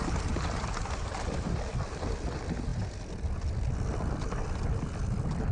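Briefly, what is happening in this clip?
Hardtail mountain bike descending a rocky dirt trail: continuous rumble of knobby tyres over gravel with frequent rattles and knocks from the rigid frame and components jolting over stones, and wind buffeting the microphone.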